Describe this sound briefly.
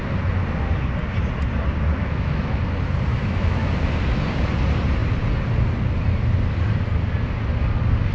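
Steady outdoor noise of wind rumbling on the microphone over the wash of ocean surf.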